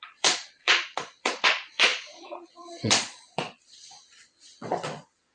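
Oil poured from a plastic bottle: a quick run of sharp pops and clicks, about three a second, as the bottle glugs, then a few separate knocks as it is handled.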